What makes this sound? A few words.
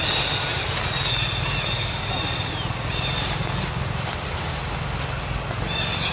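animal call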